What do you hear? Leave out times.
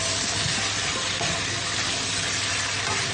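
Chicken and freshly added vegetables (celery, string beans, carrots) sizzling as they are stir-fried in a frying pan, with a wooden spatula knocking and scraping against the pan about a dozen times at uneven intervals.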